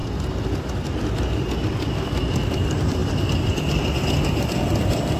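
Large-scale model steam train rolling past on garden-railway track, its wheels clicking over the rail joints, growing slightly louder as it comes near.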